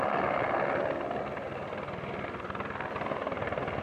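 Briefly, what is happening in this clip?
Medevac helicopter flying low overhead on its approach to land, with the steady, rapid chop of its rotor blades.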